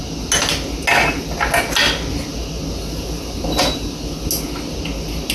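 Light clicks and knocks from engine parts being handled, an exhaust pipe and rubber hoses being fitted: a handful of separate taps, the loudest about one second and one and a half seconds in.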